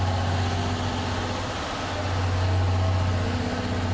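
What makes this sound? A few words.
steam locomotive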